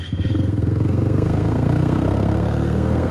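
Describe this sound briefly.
Yamaha R15 V3's 155 cc single-cylinder engine running as the bike is ridden.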